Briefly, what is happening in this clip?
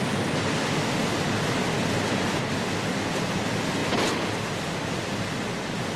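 Steady rushing of river water.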